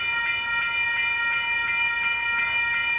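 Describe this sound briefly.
Railroad crossing warning bell starting suddenly and ringing in quick, even strikes as the crossing activates and the gate arms come down.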